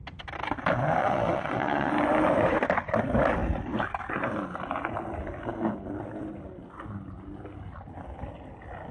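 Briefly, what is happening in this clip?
Skateboard wheels rolling over rough, grooved concrete.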